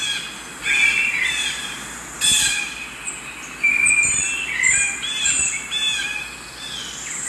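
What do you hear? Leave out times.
Several birds chirping and calling over one another: a steady run of short, high chirps and trills.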